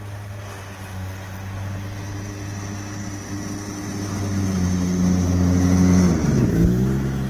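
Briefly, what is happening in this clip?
Arctic Cat Kitty Cat youth snowmobile engine running as it is ridden in laps.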